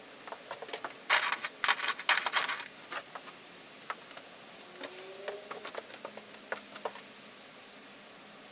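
A flurry of light clinks and rattles from paint brushes and painting supplies being handled, densest between about one and three seconds in, then scattered clicks until about seven seconds in.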